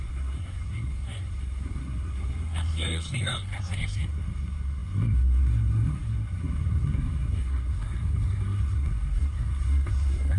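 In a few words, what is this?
car engine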